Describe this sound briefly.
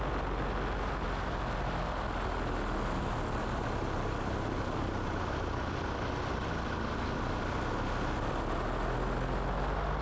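Small aircraft engine running under changing throttle over a heavy low rumble.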